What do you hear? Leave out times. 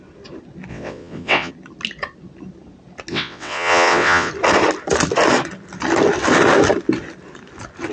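A person biting into and chewing a block of frozen cornstarch mixed with ice. There are scattered crisp crunches.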